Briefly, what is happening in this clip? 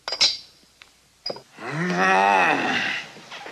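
A man's deep, wordless groans and grunts as the creature stirs awake.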